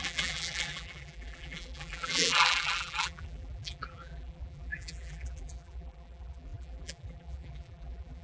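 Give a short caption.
Close-up eating sounds: chewing and tearing meat from a cold oven-baked breaded chicken drumstick.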